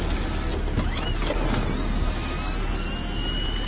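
Electric folding soft top of a BMW Z4 retracting: a faint steady motor whir with a few light clicks, over the low idle of the car's turbocharged inline-six.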